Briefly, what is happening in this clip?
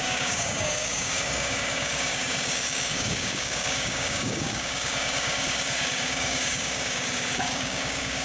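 John Deere 3520 compact tractor's diesel engine running steadily while the stuck four-wheel-drive tractor is worked on boards laid across a trench.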